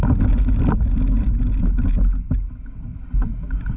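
Handling noise close to a camera: rumbling and a run of knocks and scrapes as a hand grips and unclips it from its mount, with wind buffeting the microphone.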